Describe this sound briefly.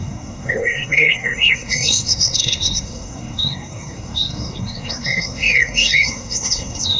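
Small songbirds chirping and singing.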